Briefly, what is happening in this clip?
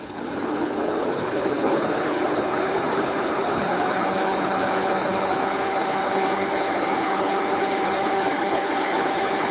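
Vitamix blender motor pureeing a jar of hot soup.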